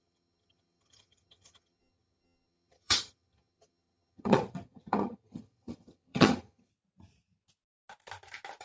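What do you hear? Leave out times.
Handling noises.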